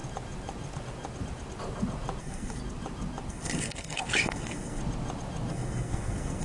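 Handling rumble from a handheld camera moving through a small boat cabin, with scattered light ticks. About four seconds in there is a sharp click, then a brief squeak that slides up and down in pitch.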